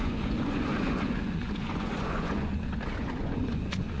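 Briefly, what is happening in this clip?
Steady rush of wind and trail rumble on a rider-mounted camera while riding a trail, with scattered brief knocks.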